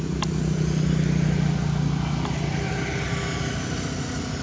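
A motor vehicle engine running steadily as it passes, growing louder over the first second or two and then easing off. There is one sharp click about half a second in.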